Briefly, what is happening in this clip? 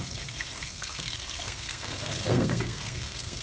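Green-husked walnuts poured from a sack into the drum of a walnut-peeling machine, coming in a few louder rushes, over a steady trickle of water.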